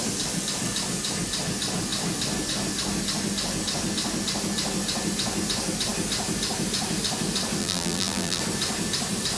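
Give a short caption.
1923 R. Wolf stationary steam engine starting up: a loud hiss over strokes that quicken as it gathers speed.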